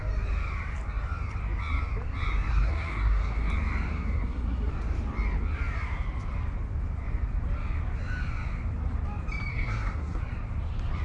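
Birds calling over and over, short rough calls, over a low steady rumble.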